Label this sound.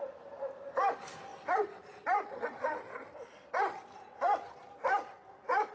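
dog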